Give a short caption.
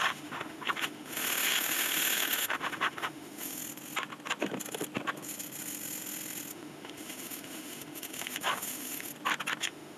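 A small stiff brush scrubbing the plastic and metal parts of a disassembled cordless drill over a wet plastic tray, in irregular scratchy strokes. Sharp clicks and taps come as the parts are handled and set down on the tray.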